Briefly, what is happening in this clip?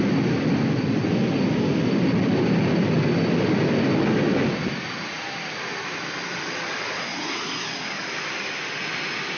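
Jet car dragster's turbine engine running with a steady high whine.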